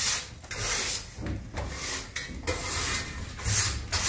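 Small hand scraper scraping dried plaster off a plasterer's straightedge in repeated strokes, about one a second.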